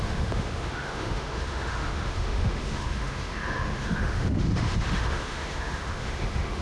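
Wind buffeting an outdoor camera microphone: a low, uneven rumble with a stronger gust about four seconds in.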